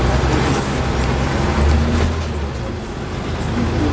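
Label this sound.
bus engine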